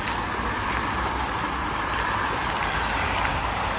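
Steady outdoor city ambience: a low, even hum of road traffic from the street below.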